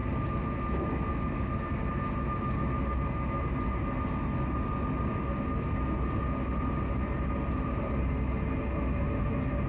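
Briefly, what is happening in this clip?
Interior running noise of a ScotRail Class 334 electric multiple unit in motion, heard from inside the passenger saloon: a steady low rumble of wheels on the track, with a steady high whine throughout.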